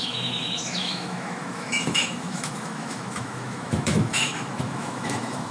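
Football being kicked and juggled: dull ball touches on foot about one and a half seconds in and a quick cluster of them around three and a half seconds in. Birds chirp in the background.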